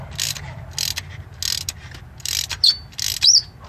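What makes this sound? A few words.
ratchet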